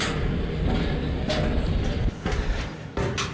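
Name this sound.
footsteps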